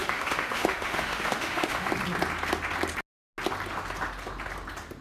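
Applause from the audience and panelists, many hands clapping at once, thinning out near the end. The sound cuts out completely for a moment a little over three seconds in.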